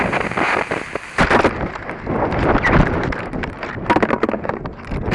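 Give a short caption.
Model rocket heard through its own onboard camera microphone.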